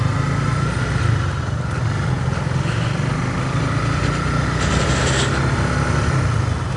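Honda CBR150R's single-cylinder engine running steadily at low speed, heard from on board the motorcycle as it rolls along.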